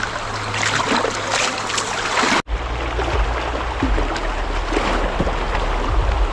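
Fast river water rushing and splashing around a kayak running rapids. The sound drops out for an instant about two and a half seconds in, then the rushing water carries on with a low rumble beneath it.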